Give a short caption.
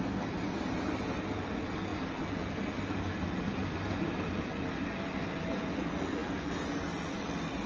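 Model diesel locomotives running on the layout's track: small electric motors whirring steadily, with wheels rolling on the rails.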